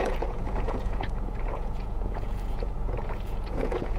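Steady low hum of a car engine idling, heard inside the cabin, with faint sipping through a straw from a fountain-drink cup and a few small clicks.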